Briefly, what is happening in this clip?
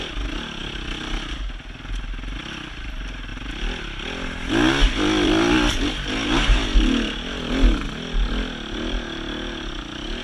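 Sherco 300 four-stroke enduro motorcycle engine revving up and down as it climbs a forest trail.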